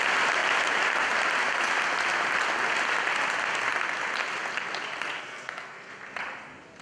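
Congregation applauding in acclamation of the Lord: dense clapping that thins out and fades away over the last two or three seconds.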